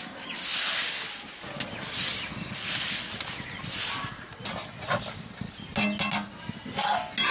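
Short grass broom swept across a cement floor in repeated strokes, a swish a little more than once a second. Later, a few sharp metallic clinks of a spoon against an aluminium pan.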